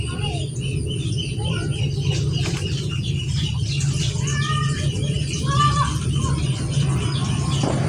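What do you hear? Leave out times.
Small birds chirping and calling repeatedly over a steady low hum.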